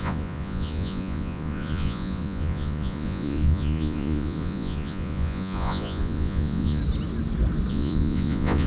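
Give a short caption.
Outdoor ambience on open water.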